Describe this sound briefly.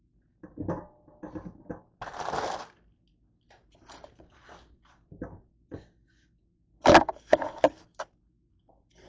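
Kitchen items being handled at a stainless steel sink: irregular knocks, scrapes and rattles.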